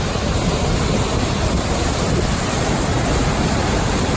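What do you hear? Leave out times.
Whitewater of the Temperance River rushing through a rock canyon at high snowmelt flow, a steady rush of water.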